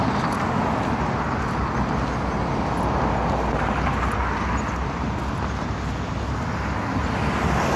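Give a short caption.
Highway traffic: cars and minibuses passing close by one after another, the tyre and engine noise swelling and fading with each vehicle, over a continuous road noise.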